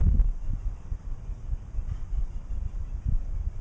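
Low, irregular rumble of wind buffeting the microphone outdoors, with a couple of brief knocks about a third of a second in.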